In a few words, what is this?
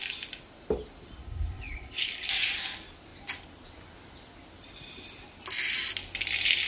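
water pouring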